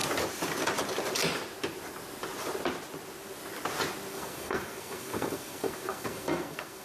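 Plastic door trim panel of a Dodge Durango rear door being handled and fitted against the door: scattered light knocks and rubbing, about seven irregular clicks and taps.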